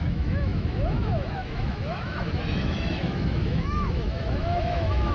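Roller coaster train climbing a chain lift hill, heard from on board as a steady low rumble. Short high voices call out above it now and then.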